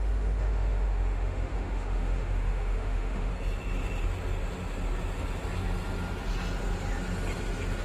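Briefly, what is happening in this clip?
Grain train approaching and passing.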